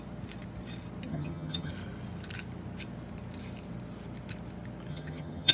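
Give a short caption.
Metal knife and fork clinking and scraping against a ceramic dinner plate while cutting and flaking a baked salmon fillet, in scattered short clicks, over a steady low hum.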